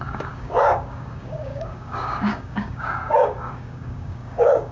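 A dog barking up into a tree at a magpie: three loud single barks about a second or more apart, with fainter sounds between them.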